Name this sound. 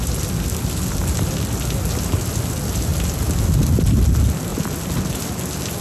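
rain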